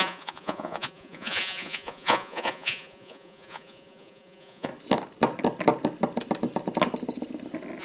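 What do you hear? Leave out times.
Hard plastic Mighty Beanz toys being handled and set down on a wooden tabletop: scattered sharp clicks and knocks.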